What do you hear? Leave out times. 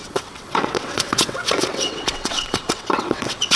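Tennis rally on an outdoor hard court: racquet strikes and ball bounces as a string of sharp pops, with footsteps between them.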